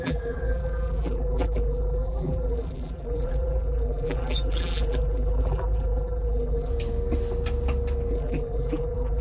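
Cabin noise of a Workhorse motorhome with an 8.1 L Vortec V8 cruising at light load: a steady low engine and road drone under a steady whine, with scattered small rattles and clicks.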